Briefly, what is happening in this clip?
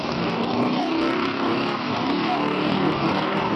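Engines of several full-size cars and trucks racing around an oval track, revving up and down as they pass, loud throughout.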